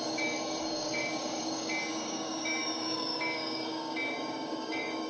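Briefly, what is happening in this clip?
Recorded sounds of a Metra MP36PH diesel locomotive played through a Kato Sound Box speaker.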